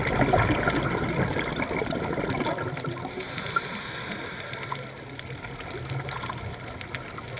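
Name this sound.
scuba bubbles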